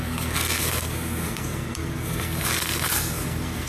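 Clear plastic wrapping crinkling and rustling as it is pulled and bunched off a bicycle wheel, with a few sharp crackles.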